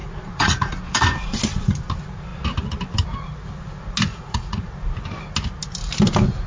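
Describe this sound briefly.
Flush cutters snipping the wire leads of components off a circuit board: a string of sharp clicks.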